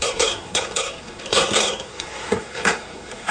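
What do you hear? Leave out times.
Short, scratchy dabs and scrapes of a painting tool on wet watercolour paper as rocks are put in along a shoreline.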